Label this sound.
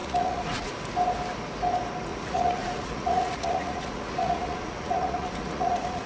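patient monitor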